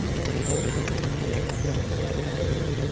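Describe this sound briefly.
Steady low outdoor rumble with a few faint, high bird chirps and a handful of soft clicks.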